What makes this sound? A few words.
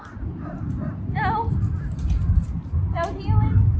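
crow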